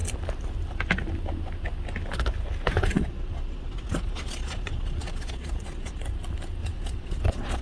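A rabbit chewing crisp lettuce leaves: faint, quick, irregular crunching clicks.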